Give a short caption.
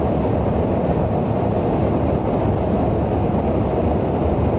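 Steady low roar of airflow and jet engines heard inside a KC-135 tanker in flight, even in level with no changes.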